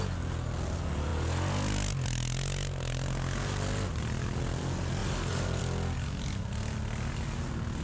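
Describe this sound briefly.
Quad bike (ATV) engines revving hard, their pitch rising and falling again and again as the throttle is worked, with scattered knocks and scrapes from the machines over the rough dirt.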